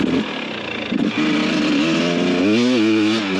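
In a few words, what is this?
motorcycle engine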